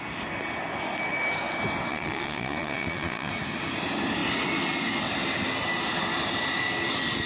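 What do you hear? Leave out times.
Airbus A321 airliner on landing approach with gear down, its twin jet engines' whine and rumble growing louder as it comes in low overhead.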